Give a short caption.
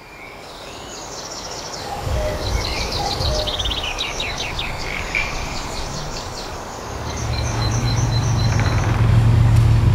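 Outdoor ambience fading in from silence.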